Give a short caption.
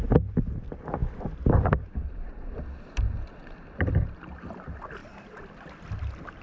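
Sea kayak paddling: water splashing and lapping around the hull and paddle blades in a steady, uneven patter.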